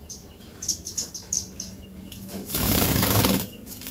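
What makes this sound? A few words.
bird wings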